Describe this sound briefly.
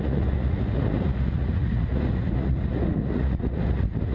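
Wind buffeting a helmet camera's microphone as a horse gallops cross-country: a loud, steady, low rumble.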